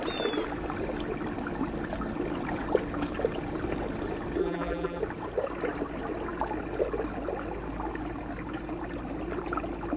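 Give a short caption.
Water lapping and trickling close by, a light, continuous splashy dribble.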